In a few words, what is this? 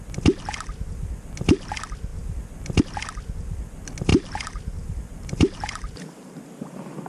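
catfish clonk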